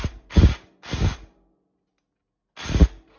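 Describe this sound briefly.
A cordless drill spins the flywheel of a vintage David Bradley walking tractor's small air-cooled single-cylinder engine in three short, loud cranking bursts.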